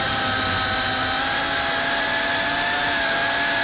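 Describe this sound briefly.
FPV quadcopter's brushless motors and propellers whining loudly over a rush of prop noise.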